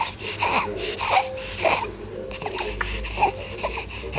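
Six-week-old baby making several short, pitched vocal sounds, roughly a second apart.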